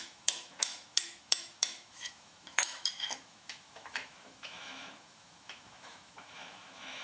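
Hammer tapping a steel rod held against a 4-jaw chuck jaw in a milling vise: eight or so sharp metal knocks about three a second, then a few lighter ones. It is nudging the jaw's low end to set it level under the dial indicator. A steady hiss rises near the end.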